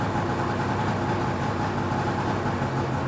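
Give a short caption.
Ski-Doo snowmobile engine running steadily at idle just after being started.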